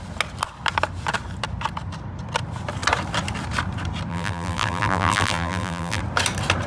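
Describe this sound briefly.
Irregular sharp clicks, cracks and scrapes of hard plastic being pried and handled as a gate motor's cover is opened.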